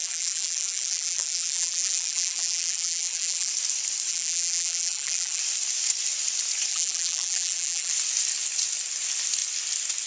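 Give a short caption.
Bacon strips frying in a hot pan: a steady sizzle with constant fine crackling and spitting of the fat.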